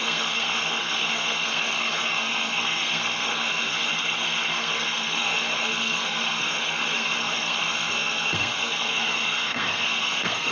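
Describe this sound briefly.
Electric kitchen blender running steadily, blending sugar and water for a semolina cake batter. A few light knocks of bowls and utensils sound over it.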